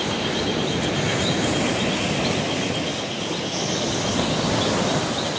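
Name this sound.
ocean waves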